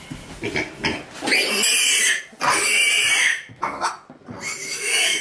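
Sandy Oxford and Black piglet squealing loudly while it is lifted and carried, a run of shrill squeals with the longest lasting about a second each: the distress cry of a piglet being handled.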